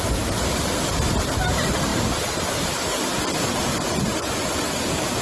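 Waterfall pouring into a rock pool: a steady rush of falling water, with wind buffeting the microphone in low gusts.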